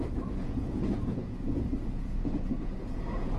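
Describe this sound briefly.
JR West 225 series electric train running at speed, heard from inside the car.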